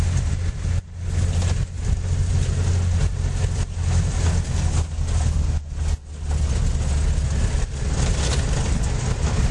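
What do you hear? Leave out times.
A vehicle engine drones loudly and steadily, heard from inside the moving vehicle's cabin, with a lot of road and rattle noise over it. The drone dips briefly a few times.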